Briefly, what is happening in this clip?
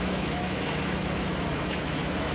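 Muddy floodwater gushing from a hose onto a street, over a truck engine running steadily.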